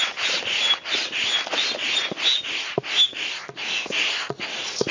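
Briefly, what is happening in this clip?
Hand pump inflating the centre strut of an inflatable foil wing toward 10 PSI: a rhythmic hiss of air with each stroke.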